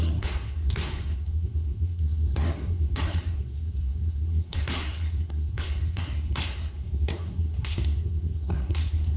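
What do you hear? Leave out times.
Wood logs burning in a fireplace, crackling with irregular sharp pops over a steady low rumble.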